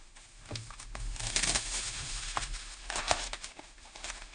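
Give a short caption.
Plastic shrink wrap on a trading card box being slit with a hobby knife and torn off, crinkling in irregular bursts.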